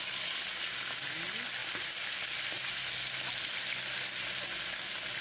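Whole fish frying in hot oil in a pan: a steady, continuous sizzle of oil bubbling around the fish.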